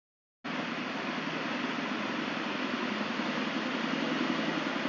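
Steady outdoor background noise, a low rumble under a wide hiss, with no clear animal calls; the sound drops out completely for about half a second just after the start at a cut in the footage.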